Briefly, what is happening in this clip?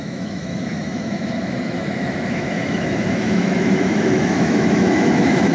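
A coupled pair of Tatra T3-type electric trams rolling past on curving track: a steady rumble of steel wheels on rails that grows louder as they come close.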